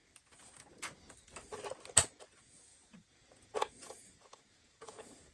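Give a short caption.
Irregular clicks, taps and short scrapes of hands working the glued plastic front panel of an onn. large Bluetooth speaker loose.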